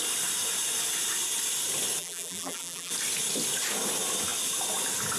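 Handheld shower head spraying a steady stream of water onto a wet puppy's coat and the bathtub floor.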